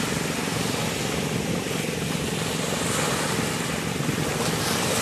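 Small waves breaking and washing onto a sandy beach, with wind rumbling on the microphone; the surf swells a little near the end.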